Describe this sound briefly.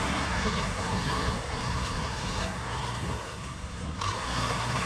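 Kubota tractor diesel engine working under heavy load as its front dozer blade pushes into a hard termite mound.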